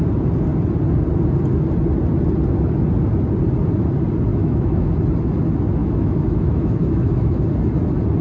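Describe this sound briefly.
Steady low rumble inside the cabin of a Boeing 737-8 MAX descending toward landing: its CFM LEAP-1B engines and the airflow over the fuselage.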